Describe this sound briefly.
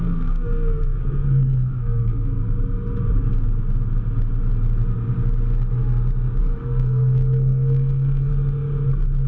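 Mazda Miata's four-cylinder engine pulling hard under load, heard from inside the cabin over wind and road noise.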